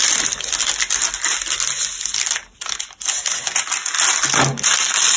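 Scissors cutting through a paper gift bag, with the paper crinkling and rustling as it is handled, louder near the end.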